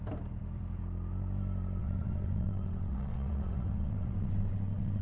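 Yamaha XJR1200 motorcycle's air-cooled inline-four engine running at a steady, moderate road speed, heard from the rider's seat. Its pitch dips briefly about three seconds in and then picks back up.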